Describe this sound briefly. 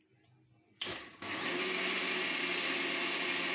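Lifelong mixer grinder motor switched on, with a brief burst.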